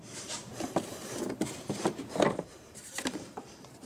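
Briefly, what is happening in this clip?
Long needle-nose pliers and hands clicking, scraping and knocking irregularly inside a car's engine bay, fishing a soft clutch line up from behind the fuse box.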